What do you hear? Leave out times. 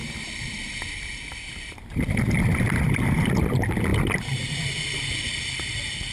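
A scuba diver breathing through a regulator underwater.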